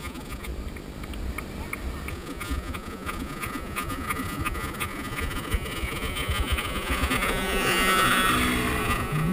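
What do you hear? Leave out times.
Wind rumbling on the microphone of a camera riding on a bicycle.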